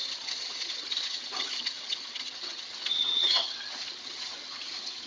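Eggplant and rice-flour pancake frying in oil in a black pan, a faint, steady sizzle. A metal spatula scrapes under it a couple of times, once with a brief squeak about three seconds in.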